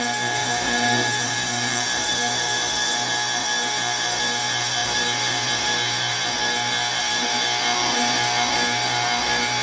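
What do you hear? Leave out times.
AC TIG welding arc on aluminum, from an AHP AlphaTIG 200X set to about 88 amps, buzzing steadily as a bead is laid with filler rod.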